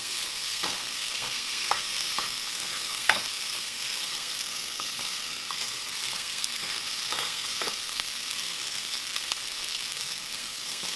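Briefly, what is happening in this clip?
Sliced onions sizzling as they brown in a nonstick frying pan. A plastic spoon stirring them scrapes and taps against the pan now and then.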